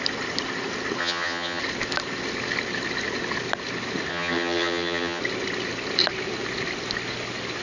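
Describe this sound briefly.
Underwater pond ambience picked up by a submerged camera: a steady watery hiss.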